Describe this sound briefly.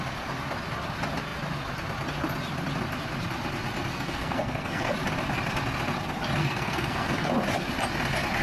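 Pickup truck engine running, with an uneven low throb, and people's voices in the background.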